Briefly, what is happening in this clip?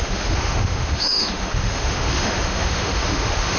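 Wind buffeting the camera microphone, with small waves washing over the shallow mudflat shore.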